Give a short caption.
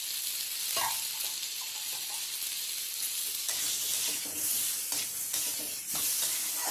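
Pumpkin chunks frying in oil with turmeric and chilli powder in a non-stick wok, sizzling steadily. A metal spatula scrapes and taps against the pan as they are stirred.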